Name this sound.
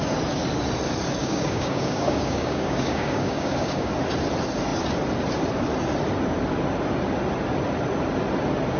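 compressed air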